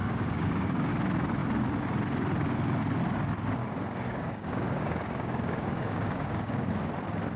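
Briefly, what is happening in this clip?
Steady helicopter rotor and engine noise, shifting in level at a few points and loudest in the last part.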